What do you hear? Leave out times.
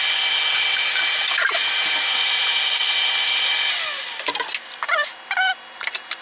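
Electric blender running steadily, pureeing canned tomatoes.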